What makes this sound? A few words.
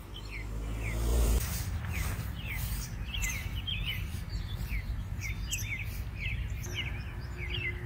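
bird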